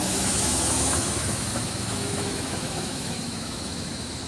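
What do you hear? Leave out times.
Steady outdoor background hum.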